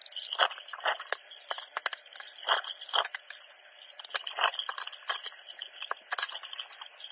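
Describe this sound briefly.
Water splashing and dripping in a kitchen drain during high-pressure drain cleaning.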